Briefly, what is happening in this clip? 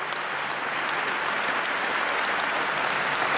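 Crowd applauding as a rider walks onto the stage, the clapping slowly building.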